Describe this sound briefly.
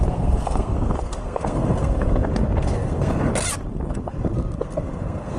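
Skateboard wheels rolling over concrete, a continuous rumble with scattered clicks.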